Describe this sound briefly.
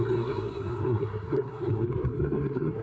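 Underwater sound picked up by a submerged camera: a steady hum with an uneven rough texture and faint clicks over it.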